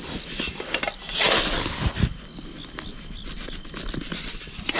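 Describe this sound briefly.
A small hand shovel digging and scraping into dry sandy soil.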